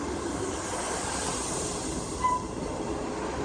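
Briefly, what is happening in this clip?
East Midlands Trains diesel multiple unit, led by a Class 158, passing at close range: a steady rumble of wheels on the rails and running engines.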